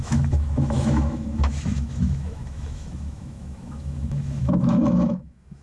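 Outboard motor running steadily at low speed, with a few knocks and rattles on the boat.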